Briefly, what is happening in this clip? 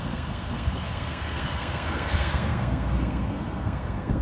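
Freight train passing close below.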